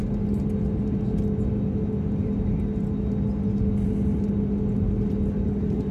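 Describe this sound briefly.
Airbus A320neo cabin noise while taxiing.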